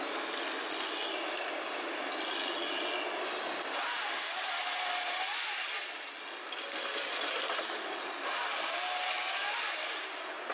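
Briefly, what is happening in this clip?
CAT 501HD tracked harvester running, its Fabtek four-roller head processing a felled tree.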